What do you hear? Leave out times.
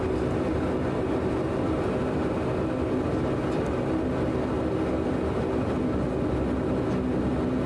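Inside-the-cabin sound of a DHC-8 Q400's Pratt & Whitney PW150A turboprop engines and propellers running at taxi power: a steady drone with several held tones over a low rumble.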